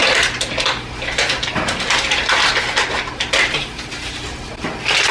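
Handling noises at a metal mixing bowl: several short bursts of rustling and scraping as dry ingredients and utensils are worked over the bowl. The loudest bursts come right at the start and again about five seconds in.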